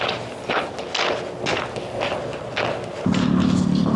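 Footsteps of a person walking at about two steps a second. About three seconds in, a steady low hum comes in.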